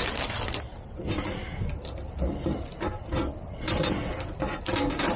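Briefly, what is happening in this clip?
Plastic zip-top bag crinkling and rustling in irregular bursts as pieces of smoked salmon are lifted off a smoker's wire grate and dropped into it, with scattered light clicks.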